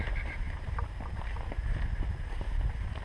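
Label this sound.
wind noise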